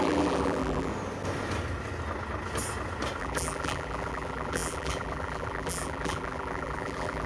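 Hino 500 truck's diesel engine running, its speed dropping back to a steady idle about a second in. Several short, sharp hissing ticks come over the idle in the middle.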